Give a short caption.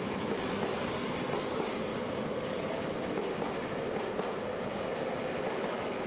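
JR Hokkaido 789-series electric limited express pulling out and running past, its wheels clicking over rail joints.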